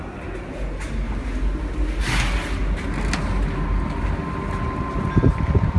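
Steady low rumble of a GO Transit bilevel train standing at the platform. A short hiss comes about two seconds in, and a thin steady high tone starts partway through. Wind buffets the microphone near the end.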